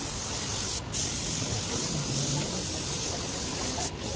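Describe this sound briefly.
Compressed-air paint spray gun hissing steadily, cutting out briefly a few times.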